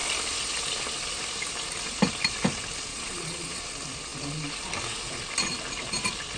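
Pork liver slices sizzling in oil in a metal wok, with metal tongs clicking against the pan several times as the pieces are moved, a cluster of clicks about two seconds in and more a few seconds later.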